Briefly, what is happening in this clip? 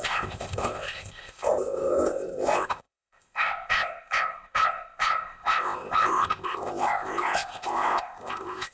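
Dogs barking in fast, repeated runs. Several separate recordings are cut together, with short silent breaks between them.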